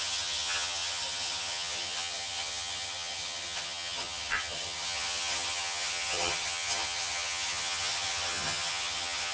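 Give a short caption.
Chopped onions frying in hot vegetable oil in a kadai: a steady sizzle, with a few light scrapes of a metal spatula against the pan.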